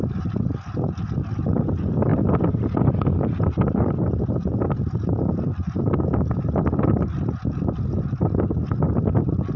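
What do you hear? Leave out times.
Wind buffeting the microphone of a camera mounted on a moving bicycle: a steady, loud low rumble that swells and dips irregularly, mixed with the bicycle's rolling noise.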